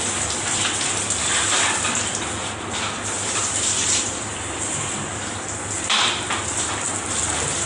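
Water from a handheld toilet sprayer hissing and splashing over a toilet as it is scrubbed. One sharp knock comes about two-thirds of the way through.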